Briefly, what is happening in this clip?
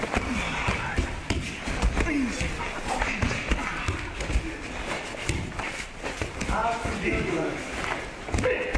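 A group karate training session in a large hall: many short thuds and knocks from bare feet striking and sliding on the mats, under a steady spread of indistinct voices and shouts.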